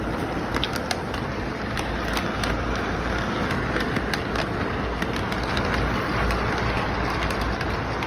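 Electric toy train running along its track, a steady rumble with many small scattered clicks.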